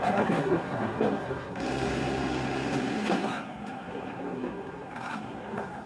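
Brother ScanNCut DX cutting machine running a cut on vellum: its motors drive the blade carriage across the mat, with a steady motor tone that ends in a click just before three and a half seconds in, then a quieter hum.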